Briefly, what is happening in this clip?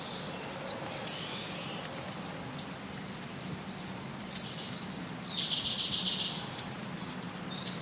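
High bird-like chirps and short trills over a low steady hum.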